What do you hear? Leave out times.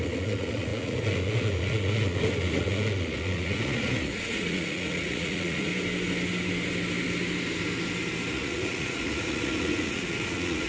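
Farberware countertop blender running steadily at full speed, blending frozen bananas and pineapple chunks into a smoothie.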